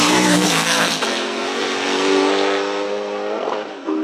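Formula 5000 racing car's V8 engine at high revs, passing close by: loudest in the first second, then its note drops in pitch and fades as the car pulls away.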